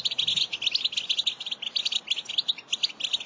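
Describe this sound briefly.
A group of European goldfinches twittering.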